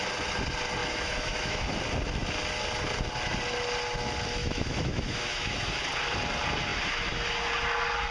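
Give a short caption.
Medevac helicopter flying low overhead and moving away, its rotor beat steady over a constant whine.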